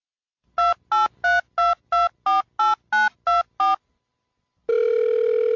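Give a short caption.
Telephone keypad touch-tones.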